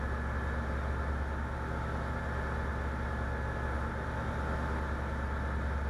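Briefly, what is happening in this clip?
An engine running steadily with a low hum.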